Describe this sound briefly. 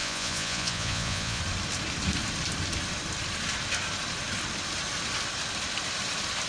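Steady rain falling, a dense even hiss with scattered drop ticks, during a thunderstorm. Low rumbles of distant thunder swell up a few times.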